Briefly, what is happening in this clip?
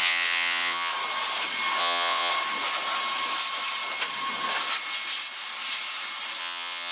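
Baseus A3 cordless car vacuum running in blower mode, blowing dust out of a desktop computer case. It makes a loud, steady rush of air with a high motor whine.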